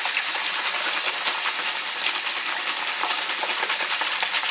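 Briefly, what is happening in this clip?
Kitchen faucet running steadily into a sink of sudsy water, with a hand swishing through the water and foam.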